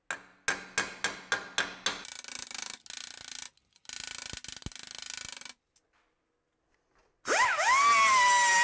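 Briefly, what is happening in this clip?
Hammer blows on a welded sheet-steel chain guard held over a post stake.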